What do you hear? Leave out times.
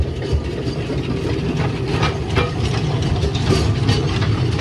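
Narrow-gauge steam locomotive and its carriage approaching and passing close by, growing louder, with many sharp clicks and rattles from the wheels and running gear.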